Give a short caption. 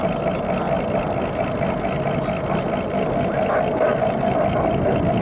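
Electric bicycle's hub motor whining steadily at cruising speed, over a rush of wind and tyre noise.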